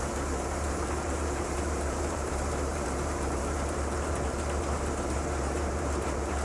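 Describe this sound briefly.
Peanut thresher and the engine driving it running steadily under load as bundles of peanut plants are fed in: a loud, unbroken low drone with several steady tones above it.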